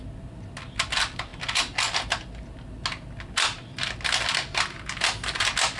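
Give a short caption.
A 3x3 Rubik's Cube turned one-handed at speed: quick runs of sharp plastic clicks and clacks as its layers turn, broken by short pauses.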